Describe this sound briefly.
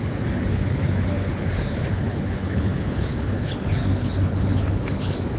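Birds chirping repeatedly over a steady low rumble.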